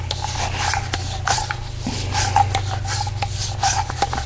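Soft rubbing and scattered small clicks as the spray rod quick release is screwed by hand onto the DJI Agras T40 centrifugal spray rod assembly, over a faint steady hum.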